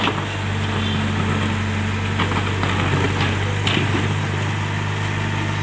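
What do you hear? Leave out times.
Diesel engine of a small tracked hydraulic excavator running steadily.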